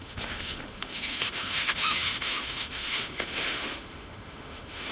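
Rustling, rasping noise from an angler reeling in: the spinning reel being wound and his waterproof jacket rubbing. It comes in uneven stretches, loudest from about a second in to about four seconds in, with a shorter burst near the end.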